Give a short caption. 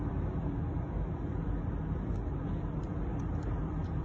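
Small petrol engine of a rotary garden tiller running steadily as its tines churn the soil.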